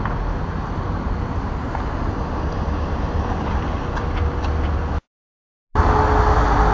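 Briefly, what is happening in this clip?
Street traffic with a bus and cars running.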